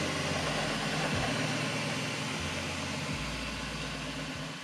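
Bambu Lab P1P 3D printer printing: a steady fan hiss with a low stepper-motor hum that changes pitch every second or so as the toolhead moves. It fades out near the end.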